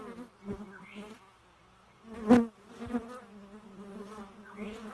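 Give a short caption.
Honey bees buzzing at the entrance of a wooden hive, the buzz swelling and fading again and again as single bees fly close past and away. Several sharp ticks cut through it, the loudest sounds in the clip.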